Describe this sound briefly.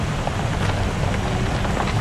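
Reading & Northern 425, a 4-6-2 steam locomotive, approaching slowly: a steady hiss over a low rumble.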